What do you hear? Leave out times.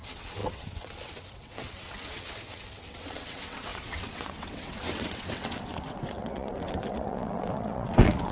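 A plastic takeout bag being lifted out, with a couple of knocks as it is handled.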